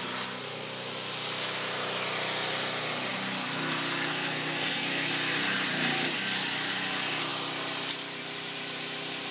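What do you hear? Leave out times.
Trenchless pipe-bursting equipment running.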